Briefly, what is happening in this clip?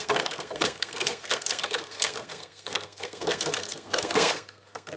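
Stiff clear plastic packaging crackling and crinkling as hands pull it apart and off a headphone box, in quick irregular crackles.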